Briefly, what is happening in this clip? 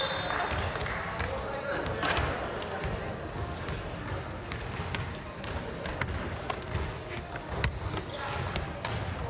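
A basketball bouncing on a wooden gym floor amid players' shoes on the court, with voices calling out throughout.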